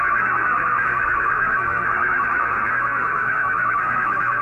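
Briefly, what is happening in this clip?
Shortwave radio broadcast of a digital-mode picture: a continuous, rapidly warbling tone between about 1 and 2 kHz, the picture signal of a colour image being sent line by line in fldigi's MFSK picture mode.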